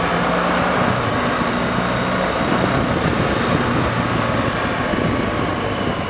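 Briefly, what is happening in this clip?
BMW R1200GS Adventure's boxer-twin engine running under way, its revs rising and falling through the ride.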